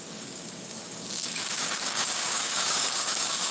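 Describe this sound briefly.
Food sizzling on a hot flattop griddle.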